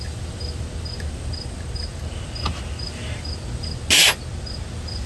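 A cricket chirping steadily, about two short high chirps a second. About four seconds in there is one brief, loud burst of noise.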